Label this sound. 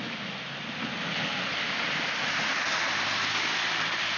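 off-road vehicle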